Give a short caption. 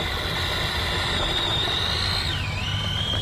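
Axial SCX24 1/24-scale crawler's small brushed electric motor and gearbox whining under throttle as the truck climbs through loose sand.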